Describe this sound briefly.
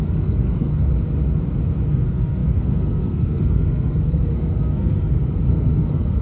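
Airbus A319's jet engines at taxi idle, heard from inside the cabin as a steady low rumble with a faint steady whine above it.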